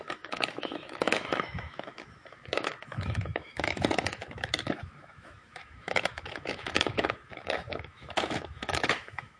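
Wax crayons in a box of 24 clicking and rattling against each other and the box as fingers rummage through them close to the microphone, in irregular quick taps with a dull bump about three seconds in.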